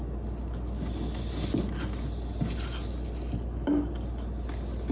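Several light knocks and taps as the parts of an old disassembled Carter mechanical fuel pump are handled on a workbench, the loudest nearly four seconds in with a brief ring after it, over a low steady hum.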